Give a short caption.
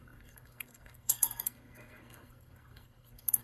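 Shiba Inu puppy lapping water from a stainless-steel bowl.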